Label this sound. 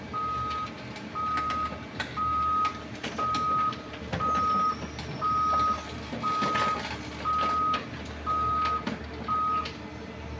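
backup alarm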